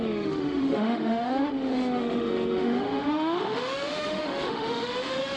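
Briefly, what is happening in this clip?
Formula 1 car engines at racing speed.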